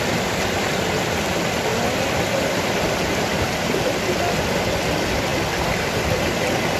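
Small mountain stream rushing and splashing over rocks in shallow cascades, a steady even rush of water that breaks off abruptly near the end.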